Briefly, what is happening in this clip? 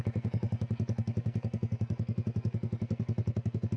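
Yamaha R15 V3's 155 cc single-cylinder engine running through an SC Project aftermarket exhaust, very loud. It idles steadily just after starting.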